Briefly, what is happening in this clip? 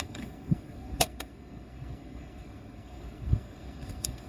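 Pliers and a coolant hose being handled under a car's bonnet: a few scattered small clicks.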